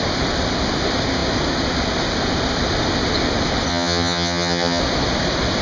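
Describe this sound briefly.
Steady, even rushing noise with no distinct events, like running water or wind on the microphone.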